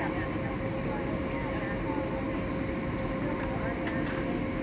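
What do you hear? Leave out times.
Steady cabin noise of an Airbus A321 airliner descending to land: the even rush of its engines and the air, with a constant hum running through it.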